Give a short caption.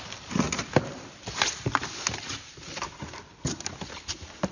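Gloved hands handling a cardboard carton and its liner sheets while packing durians: irregular taps, knocks and rustles.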